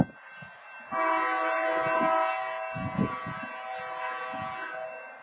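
A railroad horn chord: one long multi-note blast that starts abruptly about half a second in and fades away over the next four seconds. Irregular low thumps sound under it.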